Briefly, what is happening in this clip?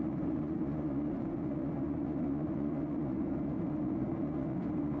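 Steady cabin drone of a Boeing 767-300ER in flight, heard from just forward of its GE CF6 turbofan engine: engine and airflow noise with a strong low hum and a faint high tone, unchanging throughout.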